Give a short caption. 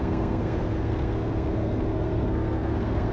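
Motorcycle engine running steadily while riding, over a continuous low rumble.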